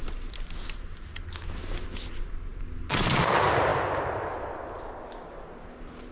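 A single shotgun shot about halfway through, its report echoing and fading over about a second and a half. Before it, a few light clicks and rustles.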